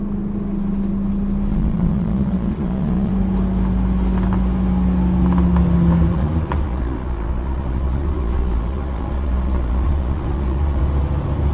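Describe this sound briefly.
Scania OmniCity N230UD bus's engine and driveline running on the move, heard from inside the passenger saloon: a steady drone with a held whine.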